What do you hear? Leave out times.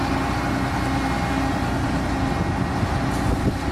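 Grain-handling machinery (grain cart and auger with a tractor) running with a loud, steady rushing noise.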